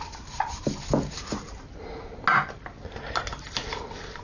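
Toothbrush scrubbing the plastic pump housing of an all-in-one CPU water cooler in a ceramic dish of water, with small clicks and knocks of the housing against the dish and one louder sharp knock about halfway through.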